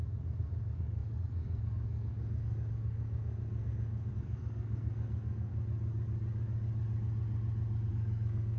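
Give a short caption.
Diesel locomotive engine running with a steady low rumble, growing gradually louder.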